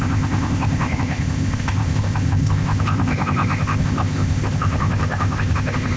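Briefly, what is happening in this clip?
A marker pen scratching across a small paper card in quick short strokes.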